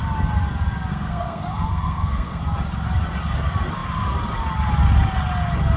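Ambulance siren wailing in slow sweeps, its pitch rising and then falling steadily every couple of seconds, over a steady low rumble of highway traffic.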